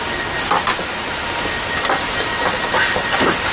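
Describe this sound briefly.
Scattered light clicks and knocks at irregular intervals, about a dozen in all, from objects being handled.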